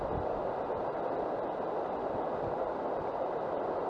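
Steady rushing of a fast-flowing river over stones, mixed with wind.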